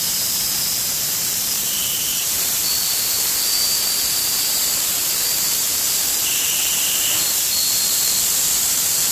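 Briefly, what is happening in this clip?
CNC vertical machining centre side-milling with a 12 mm end mill in one full-depth pass, 27 mm deep and 5 mm wide.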